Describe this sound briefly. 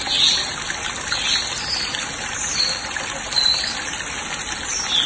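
Water trickling and splashing steadily over a small stone step into a shallow pool, with three sharp clicks.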